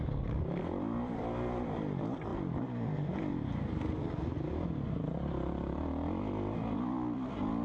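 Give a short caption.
Kawasaki KX450F single-cylinder four-stroke motocross engine, heard from on the bike, revving up and falling back again and again as the rider accelerates, shifts and rolls off through the track's turns.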